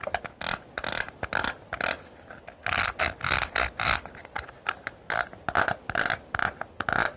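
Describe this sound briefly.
Fingernails on a clear plastic Canmake compact case: three short stretches of scratching.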